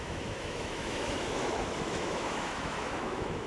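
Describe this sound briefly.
Surf breaking and washing around a rock ledge, with wind buffeting the microphone in loud surges.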